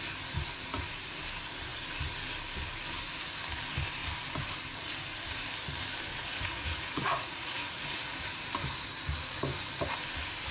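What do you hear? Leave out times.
Spinach sizzling steadily in a hot frying pan as it wilts, stirred with a spatula that knocks against the pan now and then.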